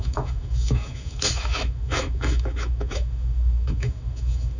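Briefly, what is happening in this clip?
A nearly empty plastic bottle of acrylic craft paint squeezed and dabbed against a gel printing plate: a run of small crackling clicks as the paint sputters from the nozzle.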